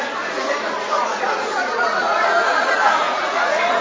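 Congregation praying aloud all at once: many overlapping voices murmuring and calling out together, with no single voice standing out.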